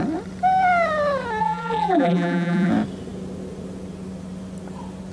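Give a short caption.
A cat yowling.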